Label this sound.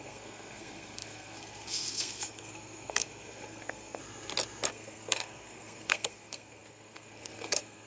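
metal parts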